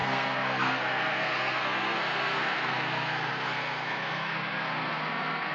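Heavy tracked bulldozer engine running steadily: a dense mechanical noise over a low hum, easing slightly toward the end.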